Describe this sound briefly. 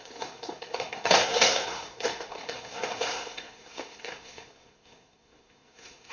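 Clear plastic bag crinkling and rustling as it is torn open and coils of filament are pulled out.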